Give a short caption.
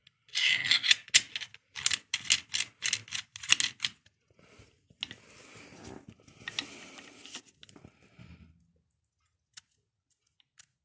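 Clicking and rattling of the unpowered Sturm AG9012TES angle grinder's metal and plastic parts being handled as it is assembled: the flange nut, pin spanner and disc.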